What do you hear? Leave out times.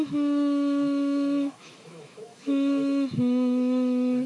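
A person humming a slow, lullaby-like tune: held, steady notes in short phrases of two or three, with brief pauses between phrases.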